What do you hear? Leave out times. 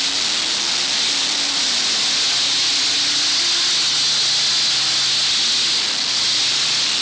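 Several demolition derby trucks' engines revving up and down at once, their rising and falling pitches overlapping in a loud, continuous roar.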